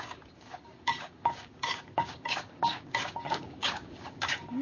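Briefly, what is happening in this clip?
Wooden pestle pounding and a metal spoon turning papaya salad with chicken feet in a mortar.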